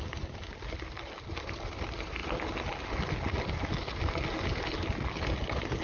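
Bicycle riding over a gravel trail: tyres crunching on loose stones with scattered small clicks and rattles from the bike over bumps, over a low rumble of motion.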